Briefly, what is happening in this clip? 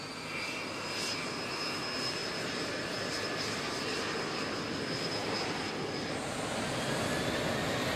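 Insel Air MD-80's two rear-mounted Pratt & Whitney JT8D turbofans running at high power for takeoff, a loud steady jet roar with a faint high whine as the jet moves off down the runway.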